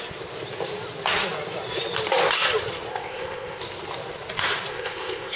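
Several sharp cracks of a wooden bat hitting baseballs in batting practice, one to two seconds apart.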